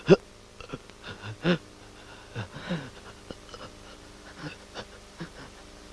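A person's short, breathy sighs falling in pitch, several in a row, over a faint steady hum.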